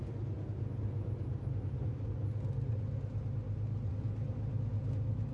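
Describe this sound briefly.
Steady low drone of a vehicle's engine and tyres heard from inside the cab while cruising at highway speed.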